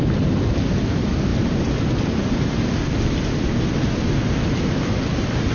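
Steady rushing noise of wind and sea surf on an open shore, with no distinct events.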